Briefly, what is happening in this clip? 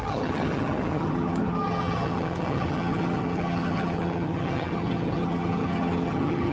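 Hustler FasTrak SDX zero-turn mower's engine running under way.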